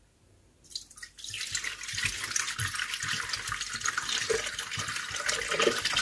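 Milk pouring from a carton into a Thermomix's empty stainless steel mixing bowl: a steady splashing stream that starts about a second in and stops shortly before the end, with a few glugs from the carton partway through.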